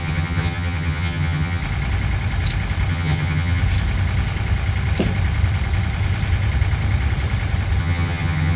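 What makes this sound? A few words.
bird chicks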